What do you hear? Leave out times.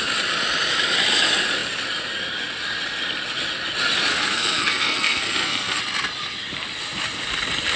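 Kyosho Blizzard RC snowcat driving: its twin brushless motors and gear-driven plastic tracks make a continuous mechanical whir and clatter. The whine rises and falls with the throttle.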